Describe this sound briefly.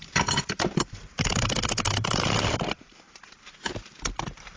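Hand tools clinking and knocking against the engine during work near the spark plugs.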